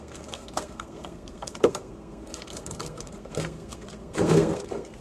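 Pokémon card booster packs being handled: a run of irregular light clicks and taps, with a louder rustle about four seconds in.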